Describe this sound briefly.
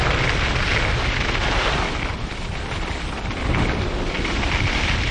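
Wind buffeting the microphone as a skier speeds downhill, a heavy steady rumble with the rushing hiss of skis sliding on snow. The level swells and eases a little as the run goes on.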